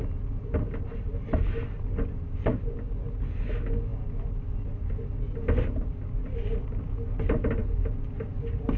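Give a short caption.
Metal spoon stirring a crumbly mix of glutinous rice flour and grated coconut in a bowl: irregular scrapes and light taps of the spoon against the bowl, over a steady low hum.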